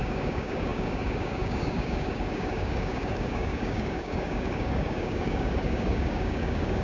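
Heavy truck tractor unit's engine running steadily at low revs while it reverses a loaded grain trailer toward the conveyor.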